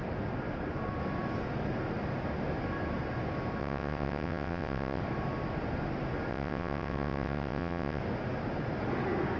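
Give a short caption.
Steady rushing hum of a W7 series Shinkansen trainset standing at the platform with its onboard equipment running. A faint short tone recurs a few times.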